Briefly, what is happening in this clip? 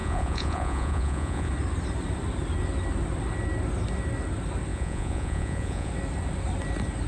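Outdoor ambience: a steady low rumble throughout.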